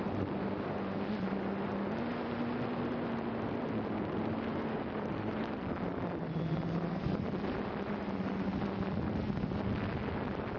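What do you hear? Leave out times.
DJI Phantom 2 quadcopter's electric motors and propellers buzzing in flight, heard from on board.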